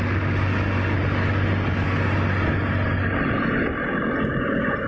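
Eicher 480 tractor's diesel engine running under way on the road, a loud, steady drone heard from on board; its low tone shifts about three and a half seconds in.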